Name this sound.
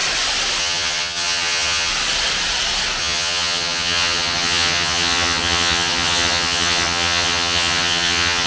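pressure washer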